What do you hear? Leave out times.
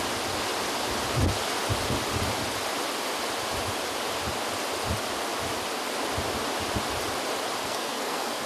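Steady rushing noise of tropical-storm wind, rain and heavy surf, broken by a few short low thumps.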